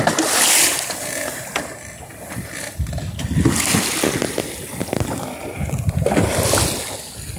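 Sea water rushing and slapping along the hull of a small sailboat under way in a swell, coming in surges about every three seconds, with a few small knocks between.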